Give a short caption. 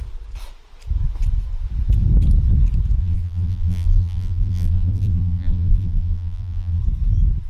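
Close-up eating sounds: chopsticks and mouth working food from a rice bowl, chewing and slurping braised pork belly. There is a heavy low rumble on the microphone in uneven stretches that come and go.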